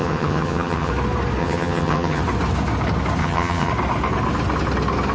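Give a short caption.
Yellow crawler tractor's diesel engine running steadily, with a few faint whining tones over the rumble.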